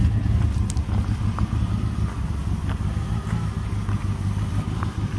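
The V8 engine of a 1988 Dodge Ram D100 idling steadily, a low even rumble through a freshly fitted Thrush glass-pack muffler that is not yet broken in and still kind of quiet.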